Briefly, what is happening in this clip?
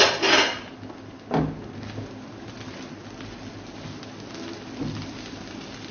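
Spatula stirring and scraping mashed potato filling in a frying pan over the flame, with a faint sizzle.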